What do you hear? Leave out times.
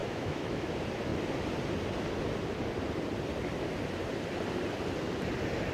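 Ocean surf breaking on a rocky shore: a steady rushing wash of waves, with wind on the microphone.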